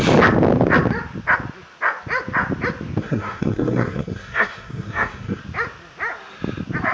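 A dog giving short, high yelping barks in a quick run, roughly two a second, after a rushing noise that dies down about a second in.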